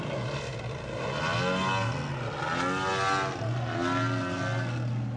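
Engine of a giant-scale 108-inch 3DHS Extra 330LT radio-control aerobatic plane running, its pitch surging up and down again and again under the throttle as the plane manoeuvres and hangs in a nose-up hover.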